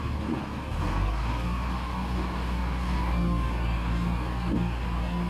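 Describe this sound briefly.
Caterpillar 140G motor grader's six-cylinder diesel engine running steadily while the grader works its blade through dirt.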